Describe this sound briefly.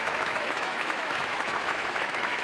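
Large audience applauding steadily, with a few voices calling out among the clapping.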